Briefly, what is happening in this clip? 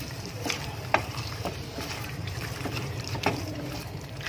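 A wooden spatula stirring and scraping a thick mash of boiled banana and grated coconut in a stainless steel pan. It knocks against the pan several times with sharp clicks, over a steady low hum.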